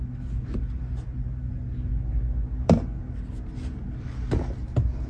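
Plastic door sill trim panel being handled, with one sharp click about two and a half seconds in and a few duller knocks near the end.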